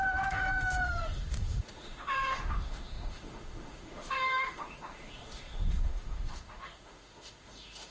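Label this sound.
chicken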